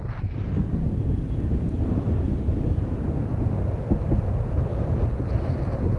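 Wind rushing over an action camera's microphone in the airflow of a tandem paraglider in flight: a steady, low rumbling buffet.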